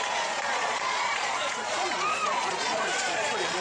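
Stadium crowd of spectators talking and shouting over one another, many voices at once with no single voice standing out.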